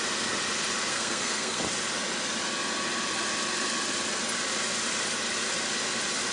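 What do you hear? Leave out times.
Engine and threshing machinery of a four-row ER470 combine harvester running steadily at a distance.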